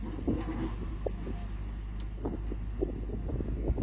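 A steady low mechanical hum, with scattered short knocks and scrapes over it.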